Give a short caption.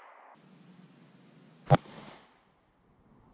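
A Glock 43 subcompact 9mm pistol firing a single 124-grain Speer Gold Dot round.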